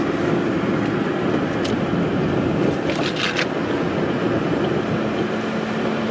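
Steady road and engine noise heard from inside a moving vehicle, with a low engine hum. About two and a half seconds in there is a brief run of sharp clicks or rattles.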